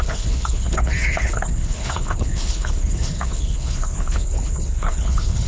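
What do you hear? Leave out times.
Birds calling now and then over a steady high insect drone and a low rumble.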